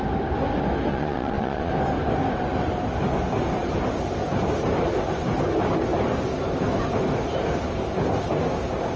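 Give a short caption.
Yokohama Municipal Subway 3000A-series train running between stations, heard from inside the car: steady wheel-on-rail rumble with some clickety-clack from the track joints.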